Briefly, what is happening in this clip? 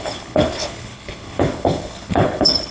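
Dry-erase marker writing on a whiteboard: a quick, irregular series of taps as the tip strikes the board, many of them with a short high squeak as the stroke is drawn.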